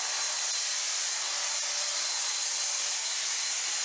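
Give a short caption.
Von Haus 1000W stick vacuum cleaner running: a steady hiss of airflow with a high motor whine as its floor brush is pushed across the floor.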